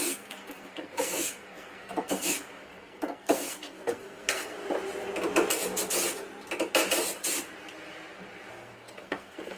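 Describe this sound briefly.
Cordless drill-driver running in short spells on screws at the foot of a timber newel post, among scattered clicks and knocks of the tool and wood being handled.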